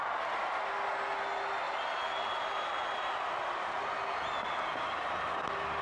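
Crowd applause and murmur at a cricket ground, a steady wash of noise that is a little louder for the first half-second, with a couple of faint clicks near the end.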